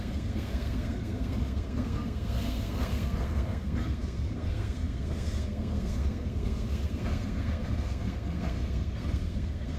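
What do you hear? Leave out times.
Freight train's covered hopper cars rolling steadily past, a continuous heavy rumble with the steel wheels clicking and clacking over the rail joints.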